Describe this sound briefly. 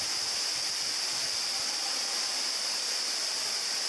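Steady rush of a mountain stream flowing over rocks, an even hiss that does not change.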